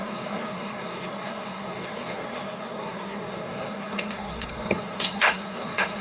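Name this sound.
clicks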